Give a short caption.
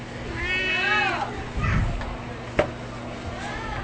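Kittens meowing: three separate calls that rise and fall in pitch.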